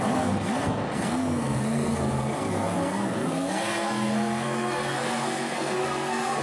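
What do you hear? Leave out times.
Monster truck engine running hard.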